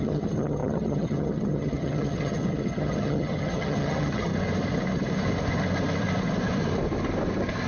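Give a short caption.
Kubota DC-70 Plus combine harvesters running while cutting and threshing rice. The engines give a steady, loud drone with a low hum that swells at times, over the rushing noise of the cutting and threshing gear.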